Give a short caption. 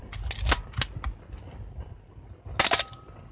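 Canon A-1 film SLR being worked by hand: a series of sharp mechanical clicks from the shutter firing and the film advance lever being wound.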